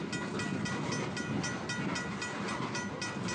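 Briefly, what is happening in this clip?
Freight cars of a Union Pacific train rolling past, wheels clacking over the rail joints, while the crossing's RACO mechanical bell rings in rapid, even strokes.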